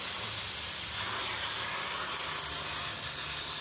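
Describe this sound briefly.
Oxy-fuel cutting torch hissing steadily while it burns through a steel bracket on a truck chassis, with a low rumble underneath.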